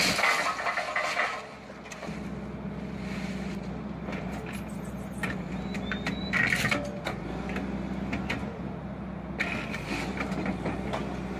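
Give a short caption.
Railway track machine's engine and hydraulics running with a steady low hum while a concrete sleeper is dragged through the ballast under the rails.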